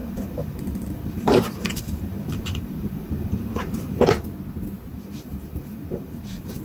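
A hot glue gun knocking against a tabletop as it is handled and set down, with a few light taps and one sharp knock a little past four seconds in.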